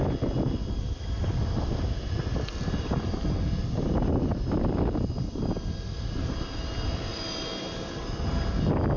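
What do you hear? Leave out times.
Gusts of wind on the microphone over a steady motor-like drone with a few thin high whining tones, while a conventional fishing reel is hand-cranked against the weight of a fish on a deep line.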